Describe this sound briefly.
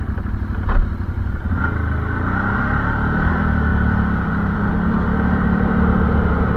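CFMoto ATV engine running as the quad rides along.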